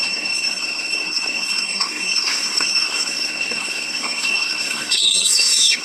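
A young long-tailed macaque gives one loud, high, wavering scream about four and a half seconds in, lasting under a second, over a steady high-pitched drone.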